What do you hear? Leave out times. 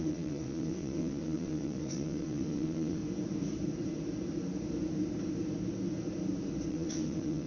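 Blacksmith's hand hammer striking hot steel on an anvil, forging a beak.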